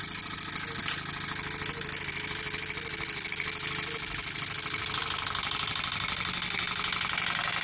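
Mamod Centurion model steam traction engine with a double-acting piston-valve cylinder running fast on live steam, giving rapid, even exhaust chuffs over a steady hiss. It is belted to a small generator and working against its load.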